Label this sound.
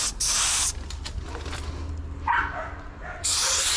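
spray can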